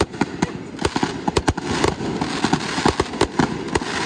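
Fireworks grand finale: aerial shells going off in rapid, irregular succession, several bangs a second, with continuous crackling between them. The loudest bang comes near the end.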